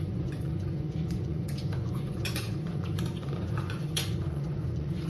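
Metal forks clinking and scraping on plates while pasta is eaten, a few sharp clinks, the loudest about four seconds in, over a steady low hum.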